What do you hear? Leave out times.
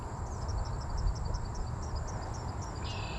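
Insects calling in a steady high drone over a low outdoor rumble.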